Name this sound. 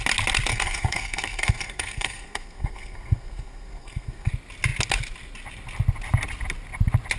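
paintball marker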